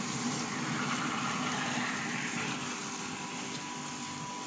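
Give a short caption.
Electric soybean grinder running steadily, its motor humming as it grinds soaked soybeans fed with water into soy milk.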